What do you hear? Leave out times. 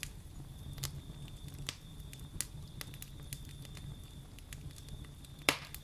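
Campfire crackling with frequent small pops and four louder snaps spread through, over a steady low rumble. Crickets trill steadily in the background as one unbroken high note.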